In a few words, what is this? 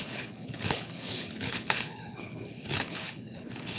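knife chopping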